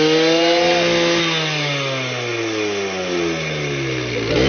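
Small motorcycle engine revving: it starts high, then the revs sink slowly for about four seconds as the throttle eases off, with a quick rev back up near the end.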